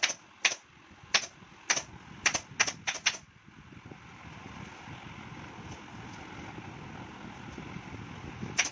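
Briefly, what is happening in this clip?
Shredded-textile sofa stuffing being pulled and packed by hand, a rough rustling under a run of sharp clicks and knocks that come in quick bursts.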